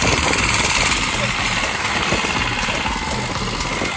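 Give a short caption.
Mini bike's small single-cylinder gas engine running steadily as the bike rolls slowly across grass.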